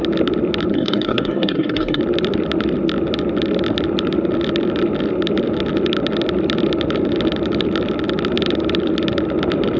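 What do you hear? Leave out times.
Road bike climbing slowly over rough asphalt, picked up by a camera mounted on the bike: a steady rumble of the tyres on the road with many small rattling ticks.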